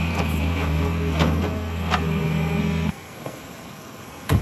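Excavator diesel engine idling steadily with a few light clicks, stopping abruptly about three seconds in. Near the end comes a single sharp knock from the excavator's cab door.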